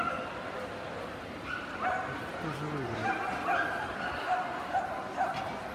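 A dog whining in a series of short, high-pitched held notes, over the chatter of a busy indoor show hall.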